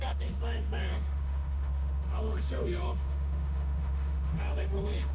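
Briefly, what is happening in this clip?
Old side-loader log truck's engine idling, a steady low hum that holds even throughout.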